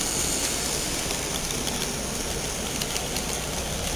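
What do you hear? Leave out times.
HO scale model freight train running along floor-laid sectional track.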